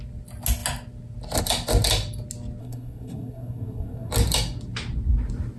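Minka Aire Traditional Mojo ceiling fan's motor humming steadily. Several irregular bursts of clicking and clattering, louder than the hum, come about a second in, at two seconds and again past four seconds.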